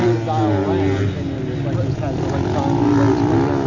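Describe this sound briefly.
Dirt bike engines revving up and easing off again and again as the bikes ride through the track's turns, the pitch rising and falling with each burst of throttle, with more than one bike heard at once at times.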